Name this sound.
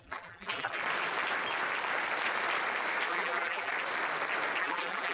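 applause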